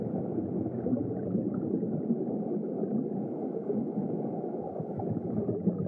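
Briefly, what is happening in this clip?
A steady, muffled low rumbling noise with no clear tone or beat.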